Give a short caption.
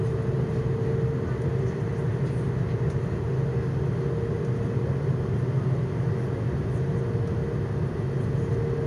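Steady cabin noise inside an Airbus A330 on its landing approach: the turbofan engines and rushing air make an even, low drone, with a steady mid-pitched hum running through it.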